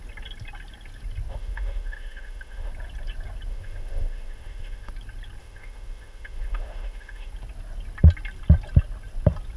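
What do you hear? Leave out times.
Water moving in a marine aquarium.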